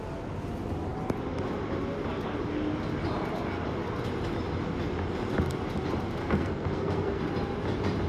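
New York City Subway 7 express train running on elevated track, heard from inside the car: a steady rumble of wheels on rail with a few sharp clicks, growing slightly louder.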